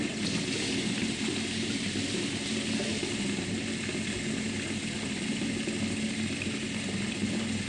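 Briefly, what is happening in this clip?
Tap water running steadily into a bathroom washbasin with a person's head down in it.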